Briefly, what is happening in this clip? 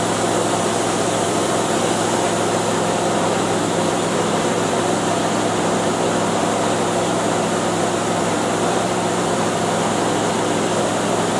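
Air compressor running steadily with the hiss of air through a texture hopper gun.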